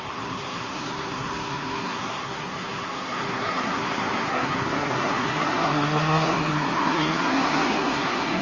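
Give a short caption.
Vehicles driving through shallow flood water on a street, their tyres hissing through it.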